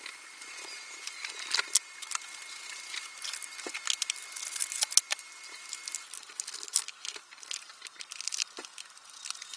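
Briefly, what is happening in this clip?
Shaper sheet paper crinkling and rustling as it is pressed onto a model railway hillside and fixed with a hot glue gun. Many small sharp clicks and taps run through it.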